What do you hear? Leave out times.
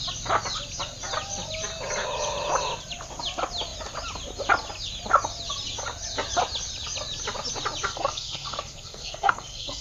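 A steady chorus of animal calls.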